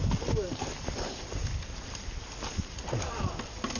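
Mountain bike rattling and knocking over a bumpy, leaf-covered forest trail at speed, an irregular run of clatter over tyre noise. A short voice sound comes in right at the start and again briefly past three seconds.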